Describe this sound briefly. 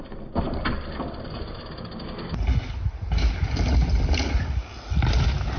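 Mountain bike rolling over a packed-dirt forest trail: tyres crunching and the bike rattling, with several knocks.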